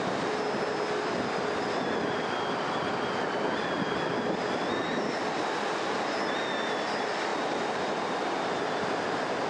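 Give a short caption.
Wind rushing over the microphone of a mountain bike descending an asphalt road at about 60 km/h, with tyre roar, making a loud, steady rush. Faint, wavering whistling tones sit above it.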